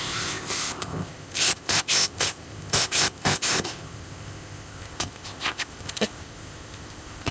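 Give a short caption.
Cordless drill run in about eight short bursts, drilling into a plywood panel.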